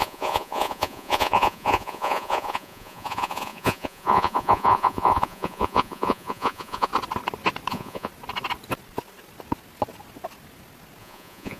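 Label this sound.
pencil carving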